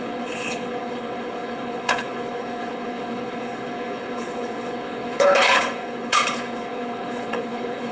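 Kitchen utensils handled on a wooden cutting board over a steady hum: a single click, then a short metallic clatter with ringing, the loudest sound, about five seconds in, and a sharp knock a second later.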